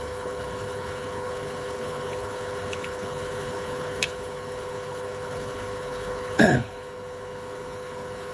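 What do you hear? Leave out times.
A steady hum with a few fixed tones.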